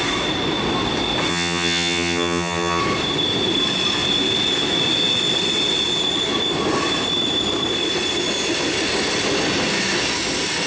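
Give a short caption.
Freight cars of a long mixed freight train rolling past, a continuous rumble of steel wheels on rail with steady high-pitched wheel squeals over it.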